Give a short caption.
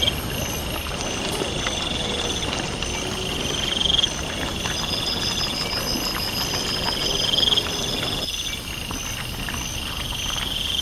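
Night insects such as crickets chirping in a steady repeating rhythm.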